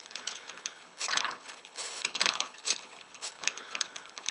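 Hook pick and tension wrench working the pin tumblers of a Kwikset doorknob lock, lifting the pins one by one: faint, irregular metallic clicks and short scrapes.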